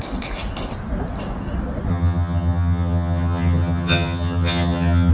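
Metal fork and spoon clinking and scraping on a ceramic plate while eating, a few faint clinks with a couple of sharper ones about four seconds in. A low closed-mouth hum swells near the end.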